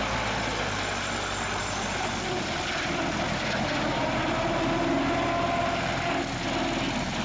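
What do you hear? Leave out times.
Zetor tractor's diesel engine running steadily while it drives a side-mounted grass mower.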